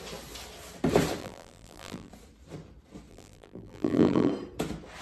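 Cardboard shoe box being handled on a wooden table: a knock about a second in, light handling noise, then a longer scraping rub about four seconds in.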